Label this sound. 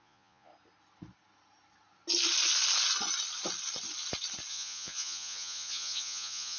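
frying food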